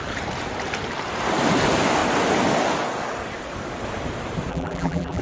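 Small waves breaking and washing up the sand at the water's edge, one wave swelling loudest about one and a half seconds in and then easing off.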